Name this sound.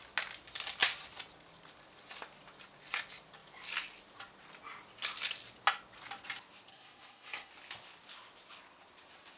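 cabbage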